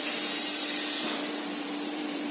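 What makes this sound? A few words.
pneumatic drill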